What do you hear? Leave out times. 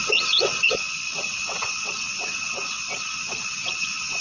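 Chickens calling: a hen clucking with short repeated notes while chicks peep in high chirps.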